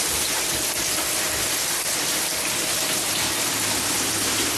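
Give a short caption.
Steady rain falling onto a wet walkway and puddles: a dense hiss dotted with small drop ticks.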